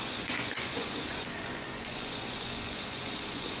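A few faint, light metallic clicks of steel chuck keys working the jaw screws of a four-jaw lathe chuck, heard in the first second and a half over quiet room tone.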